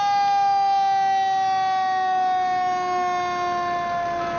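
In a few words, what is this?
siren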